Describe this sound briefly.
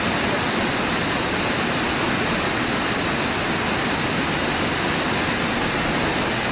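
Steady, even rush of river water pouring over a low waterfall.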